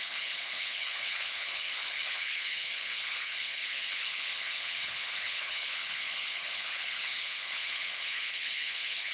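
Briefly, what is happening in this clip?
Steam hissing steadily from NSW 59 class steam locomotive 5917 standing at the platform, with no exhaust beats.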